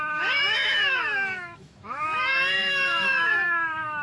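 Two long, drawn-out cat-like yowls, each rising and then falling in pitch, with a short break between them; a third yowl begins right at the end.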